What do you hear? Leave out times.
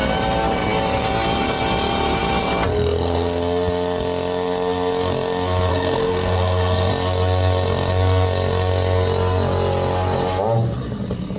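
Stihl MS 230 two-stroke chainsaw engine running fast on its cold-start setting, the throttle held up rather than settling to idle.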